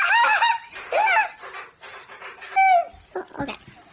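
A young child laughing: a quick run of ha-ha bursts at the start, then another short laugh about a second in.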